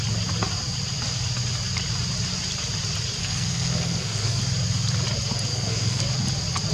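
Steady outdoor background: a constant low hum under a steady high-pitched drone, with a few faint ticks.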